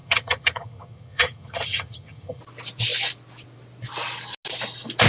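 Paper instruction booklet being handled and leafed through: short rustles and scattered light clicks, with a sharp knock near the end. A steady low hum sits underneath.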